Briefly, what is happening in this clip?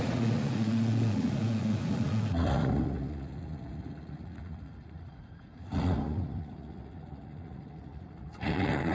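Chevrolet Silverado pickup's engine revving and accelerating as it drives around, the pitch rising and falling several times.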